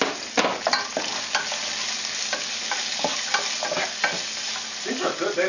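Strips of carrot and red pepper sizzling as they stir-fry in a pot, with a wooden spoon scraping and knocking against the pot in quick, irregular clicks as they are stirred.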